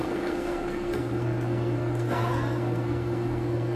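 A steady low hum with a higher steady tone over it, with a few faint soft wet smacks and clicks from picking at fish in a soup pot by hand and eating.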